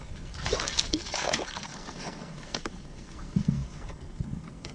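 A small speckled trout splashing at the water's surface beside a kayak as it is reeled in. It is followed by scattered knocks and rustles as the fish is lifted and handled.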